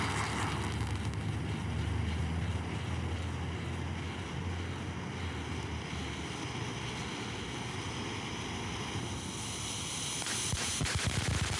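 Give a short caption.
Black Cat Mad Cat firework fountain hissing steadily as it sprays sparks, with a faint high whistle over the hiss.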